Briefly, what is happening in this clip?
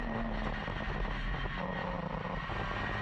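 Citroën C2 R2 Max rally car's 1.6-litre four-cylinder engine at hard throttle, heard from inside the cabin: the revs climb and drop again and again through the gear changes.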